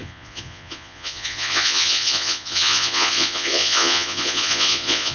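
A 2016 Bowman baseball card pack's wrapper being torn open and crinkled by hand. A dense crackle starts about half a second in and is loudest near the end.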